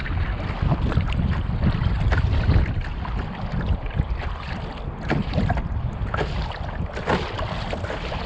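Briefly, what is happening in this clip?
Wind buffeting the microphone in a heavy, uneven rumble, with short splashes of water from kayak paddle strokes scattered through it.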